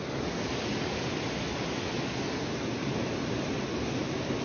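A river rushing steadily.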